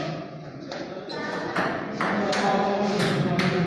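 Table tennis ball knocked back and forth in a rally: a series of sharp clicks of the celluloid ball on bats and table, starting about a second in. People talk in the background.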